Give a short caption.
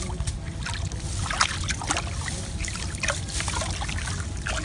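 Shallow water splashing and trickling in short, irregular bursts over a low, steady rumble.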